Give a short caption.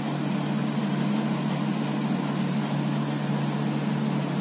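A steady, unchanging low hum over an even hiss, like a running machine or appliance, with no breaks or changes.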